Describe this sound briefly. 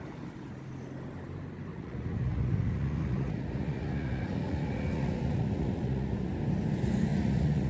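Road traffic.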